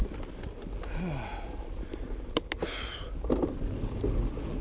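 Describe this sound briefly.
Mountain bike ridden over a sandy dirt trail: a steady rumble of tyres and wind buffeting the camera, with frequent rattling knocks from the bike and a few short squeaks.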